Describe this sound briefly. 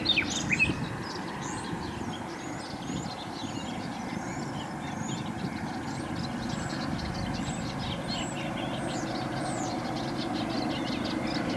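Birds chirping over a faint, steady low rumble.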